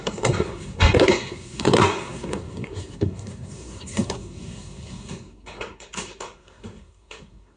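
Plastic lid of a clip-lock food-storage container being pressed down onto the box, with sharp plastic clicks and snaps about a second and two seconds in, then quieter handling.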